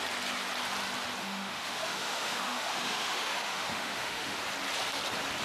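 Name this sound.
waves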